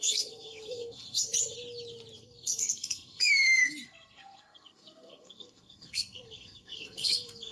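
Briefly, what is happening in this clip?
Chickens clucking with a rooster crowing, and small birds giving repeated short, high, down-sweeping chirps.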